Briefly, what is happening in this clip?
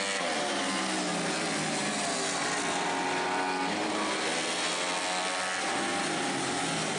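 Several racing motorcycles at full throttle, their engine notes climbing through the gears and dropping away as they pass one after another, often overlapping.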